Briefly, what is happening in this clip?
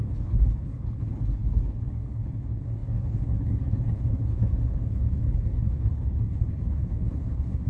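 Steady engine and road rumble heard from inside a truck cab while driving, with a faint whine that drifts slowly in pitch.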